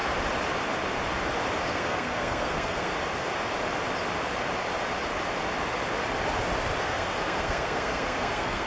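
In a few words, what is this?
river rapids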